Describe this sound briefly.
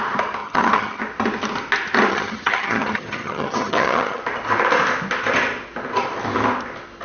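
A knife blade scraping the rough, overlapping edge of a hole cut in a black plastic bucket, shaving it smooth.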